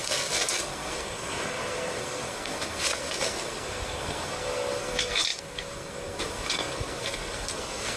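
Stainless steel camping cup and its metal lid being handled: a sharp knock at the start, then scattered light metallic clicks and taps as things are moved in the cup and the lid is set on.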